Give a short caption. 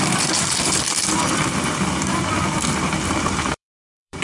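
Water boiling around a block of instant noodles in a karai, bubbling and crackling.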